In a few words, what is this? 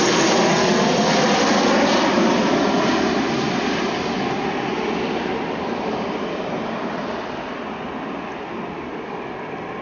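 turboprop airplane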